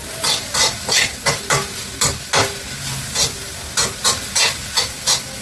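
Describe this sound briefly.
Metal spatula stirring food in a frying pan.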